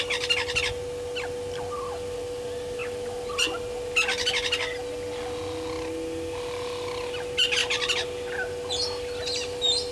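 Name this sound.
parrot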